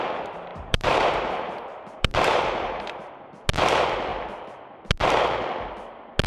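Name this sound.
pistol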